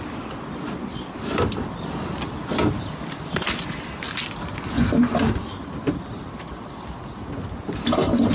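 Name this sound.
pouring water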